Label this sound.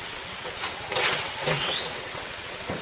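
insects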